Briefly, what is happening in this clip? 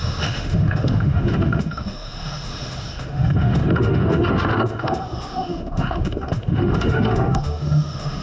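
Scuba diver breathing through a regulator underwater: quieter stretches of inhaled hiss alternate with the low gurgle of exhaled bubbles, several breaths in a row.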